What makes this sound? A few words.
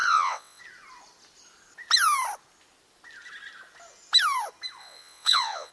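animal calls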